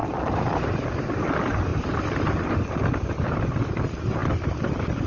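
Wind buffeting the microphone over the road noise of a moving vehicle, a rough, uneven rushing sound.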